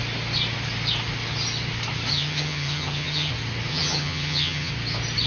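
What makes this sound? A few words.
bird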